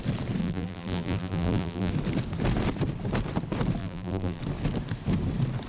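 Heavy typhoon rain pouring down and splashing on a flooded street: a dense, steady hiss of rain with countless small splashes and a low rumble underneath.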